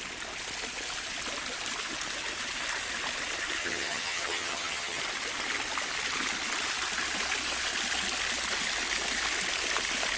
Rue de la Grenette, Chambéry, France - Fontaine
Le tour de la fontaine de la place de la Grenette arrivée avec mon vélo à grelots.